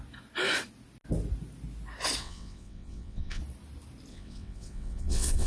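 A woman's breathy laughter and short, sharp breaths close to the microphone, with a low rumble from about one and a half seconds in. Near the end comes a louder, longer breath or puff lasting about a second.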